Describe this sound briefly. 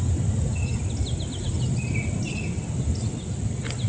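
Outdoor ambience: scattered bird chirps and short trilled calls come and go over a steady high insect drone and a low rumble like wind or distant traffic.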